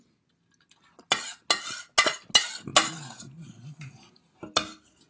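Metal utensil scraping and clinking against a stainless steel saucepan: a quick run of five clatters, then one more about two seconds later.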